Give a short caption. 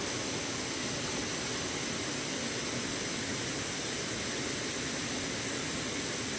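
Steady, unbroken rush of a wide waterfall pouring over a ledge into a churning pool.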